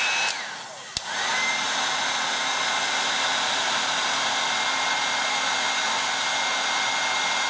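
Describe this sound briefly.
Electric heat gun running steadily, blowing hot air onto a turned elm egg to heat its finish.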